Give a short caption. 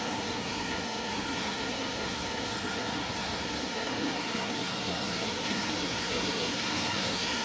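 2008 Cadillac Escalade ESV stretch limousine's 6.2-litre V8 idling, a steady hum under a loud, even hiss.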